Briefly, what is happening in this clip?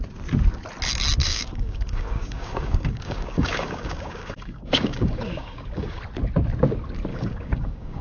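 A large kahala (greater amberjack) thrashing at the surface beside a plastic fishing kayak: water splashing and irregular knocks against the hull.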